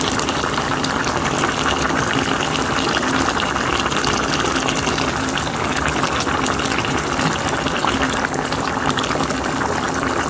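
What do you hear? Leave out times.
Pot of green beans, potatoes and ham hock boiling: a steady bubbling of the cooking liquid.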